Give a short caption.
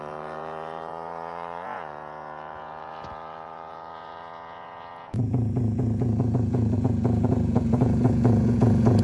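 Tuned drag motorcycle accelerating hard away under test, its engine pitch climbing through each gear and dropping at four quick upshifts while the sound fades into the distance.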